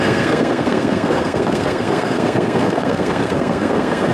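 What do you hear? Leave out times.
ATV engine running while the quad is ridden along a dirt trail, with a thin whine that drifts slowly in pitch and a few louder surges.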